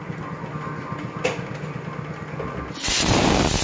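Sliced bitter gourd dropped into hot oil on an iron tawa, sizzling loudly from about three seconds in. Before that there is only a faint low sound with a single knock.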